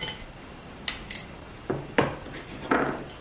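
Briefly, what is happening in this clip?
Metal serving tongs clinking and scraping against a ceramic serving dish and a small ceramic plate as food is lifted and served.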